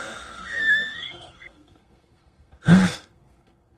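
A man's wheezy laugh: a hissing breath with a thin squeaky whistle running through it, lasting about a second and a half. A short breathy vocal burst follows about three seconds in.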